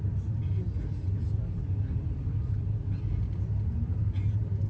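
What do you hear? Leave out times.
Rotary snowblower's engine and blower head running hard under load, heard from inside the cab: a steady heavy drone with a pitched whine that rises and falls as the load changes.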